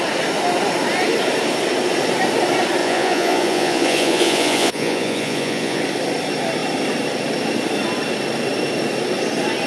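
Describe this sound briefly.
Steady outdoor background noise.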